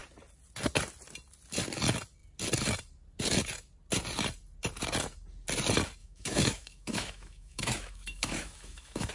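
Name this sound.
digging tool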